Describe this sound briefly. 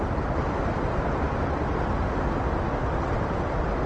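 Sea surf on a rocky shore: a steady rush of breaking waves with no single crash standing out.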